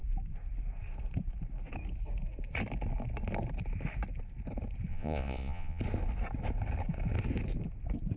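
Underwater speargun shot heard through a diving camera: a sharp snap and scattered clicks over a constant low rumble of water noise.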